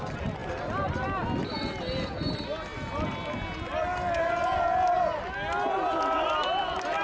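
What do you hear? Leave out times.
A babble of many overlapping voices as lacrosse players talk and call out to one another at once, with no single clear speaker.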